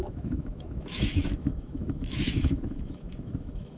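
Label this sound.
water splashing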